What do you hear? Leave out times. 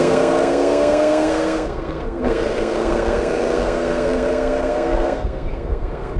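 Ford Mustang GT's 4.6-litre V8 under hard acceleration, the exhaust note climbing in pitch through the revs and dropping back at each shift, about seven pulls in a row.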